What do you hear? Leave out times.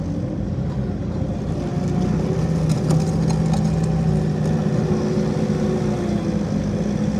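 Bobcat T770 compact track loader's diesel engine running steadily under work, with a whine from the loader's hydraulics that slowly rises and falls in pitch as the arms lift and tip the bucket.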